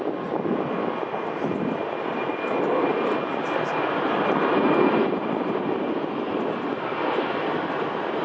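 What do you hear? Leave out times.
Distant jet airliner engines at taxi power.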